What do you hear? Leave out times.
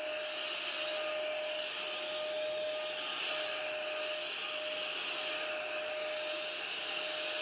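Hoover upright carpet cleaner running, its motor giving a steady whine with a constant hum tone over a noisy rush, the level rising and falling a little as it is worked back and forth over the carpet.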